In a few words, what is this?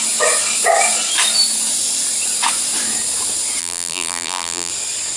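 hoe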